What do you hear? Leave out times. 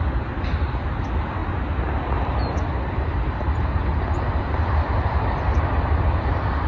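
Steady low outdoor rumble and hiss, with a few faint, short high chirps scattered through it.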